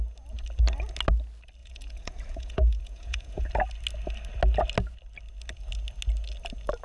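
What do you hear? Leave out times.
Water sloshing and muffled underwater sound picked up by a camera in a waterproof housing at and below the surface: a steady low rumble broken by irregular sharp knocks and clicks.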